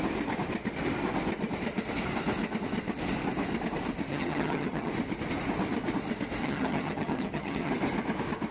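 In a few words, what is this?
train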